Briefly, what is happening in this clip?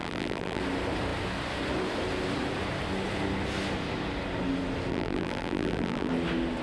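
Side-by-side UTV engine running while driving, its note shifting up and down a little over a steady rush of tyre and gravel noise.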